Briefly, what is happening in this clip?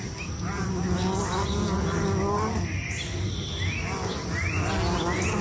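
Honey bees buzzing at the hive entrance as they fly in and out, a faint, wavering hum.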